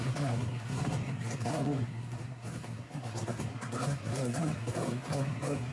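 Carbureted engine of a 1965 Mustang drag car running at idle. From about three and a half seconds in it pulses about three times a second.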